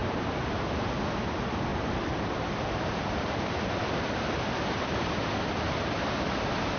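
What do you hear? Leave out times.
Loud, steady rush of a mountain creek cascading over rocks and small waterfalls.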